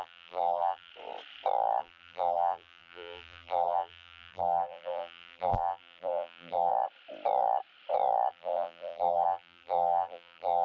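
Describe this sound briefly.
Truncate-snouted burrowing frogs (Glyphoglossus molossus) giving their mating calls.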